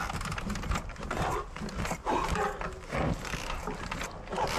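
Mountain bike's knobby tyres rolling over dry fallen leaves and twigs, crackling and rustling, with irregular knocks and thumps from the bike as it passes close by, loudest about two and three seconds in.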